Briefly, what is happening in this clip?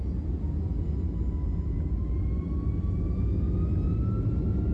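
Boeing 757-300 jet engines heard from inside the cabin over the wing, spooling up to takeoff thrust.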